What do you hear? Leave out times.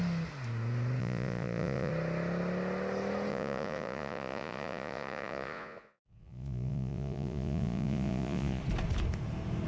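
Ford Focus ST Mk2's turbocharged five-cylinder engine through a Mongoose Section 59 exhaust, accelerating hard: the pitch climbs, drops at an upshift and climbs again. After a sudden break comes a long high-rev pull heard from inside the cabin.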